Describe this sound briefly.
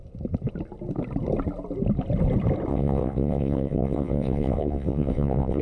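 Scuba diver breathing through a regulator, heard underwater.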